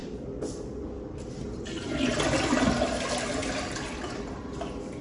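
Toilet flushing: a rush of water swells about two seconds in, is loudest for about a second, then dies away.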